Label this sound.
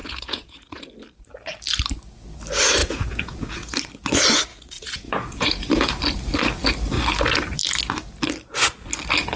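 chewing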